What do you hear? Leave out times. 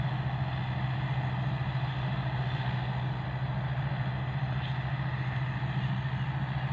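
Combine harvester working a rice field: its diesel engine gives a steady low drone that holds at one level throughout.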